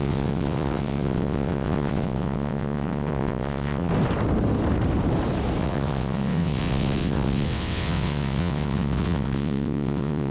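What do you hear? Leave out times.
Jet ski engine running under way, its pitch rising and falling as the throttle is worked. Water spray and wind rush over the microphone.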